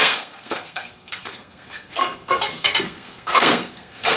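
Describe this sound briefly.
A hammer repeatedly striking a desktop computer tower case, a rapid, irregular series of sharp metal-and-plastic impacts.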